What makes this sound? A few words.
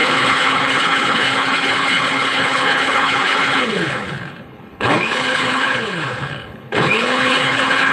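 blender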